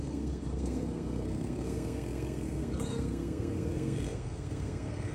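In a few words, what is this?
rooster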